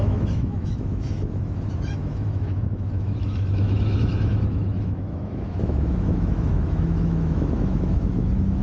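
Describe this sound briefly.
Car engines running as show cars drive off one after another, each a low engine note that comes and goes.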